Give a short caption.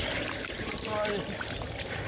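Hands digging and scooping through soft wet mud: irregular wet squelches and slaps, with water trickling.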